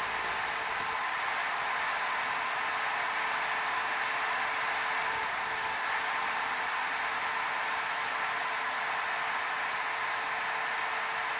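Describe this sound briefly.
Mostly Printed CNC router's spindle running at full RPM with a single-flute end mill cutting 3.5 mm 6061 aluminium plate: a steady high whine over a hiss of cutting.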